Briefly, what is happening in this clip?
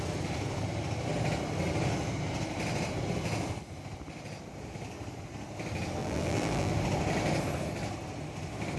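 Diesel locomotive sounding its air horn in two blasts.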